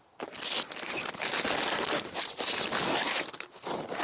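Clear plastic sheeting crinkling and crackling loudly as it is handled and pushed aside, close to the microphone.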